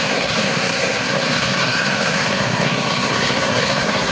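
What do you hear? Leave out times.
Engine of a homemade walk-behind power tiller running steadily while the tiller works through dry ground.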